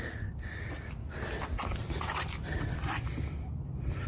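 Metal crucible tongs clinking and scraping against a crucible as molten Nordic gold, a copper alloy, is poured into a mold, with a few short sharp clicks over a soft breathy hiss.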